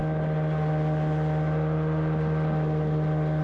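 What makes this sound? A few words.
outboard motor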